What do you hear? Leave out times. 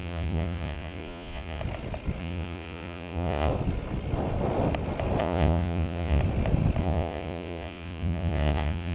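Mountain bike rolling down a dirt singletrack: tyre noise on dirt and rattling knocks from the bike over bumps, under heavy wind rush on the microphone that swells and eases with speed.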